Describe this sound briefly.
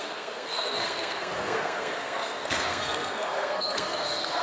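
Table tennis balls ticking off bats and tables, many short hits at irregular times from several tables, in a large echoing sports hall over a background of chatter.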